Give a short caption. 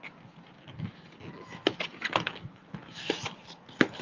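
A homemade paper blind bag, sealed with tape, being handled and opened: irregular sharp crackles and taps of stiff paper and tape.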